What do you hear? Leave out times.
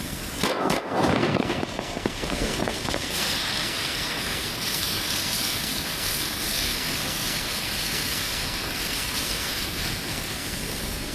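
A Salón Roger Trueno Detonante firework burning on the ground with a steady hiss.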